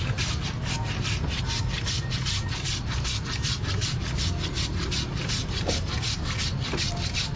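A block of ice shaved by hand on a manual ice shaver, pushed back and forth over the blade in a fast, even rasping scrape of about five strokes a second. A steady low rumble runs underneath.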